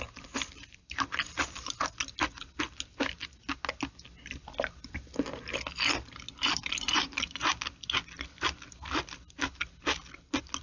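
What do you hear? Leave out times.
Close-miked wet chewing of soft raw liver: a dense run of sticky, smacking mouth clicks.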